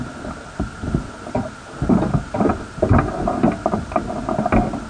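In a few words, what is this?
underwater knocking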